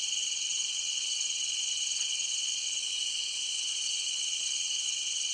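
Night insect chorus, crickets trilling steadily and high-pitched without a break.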